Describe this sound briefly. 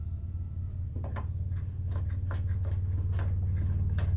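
Hand tools working the oak rabbet of a wooden boat hull.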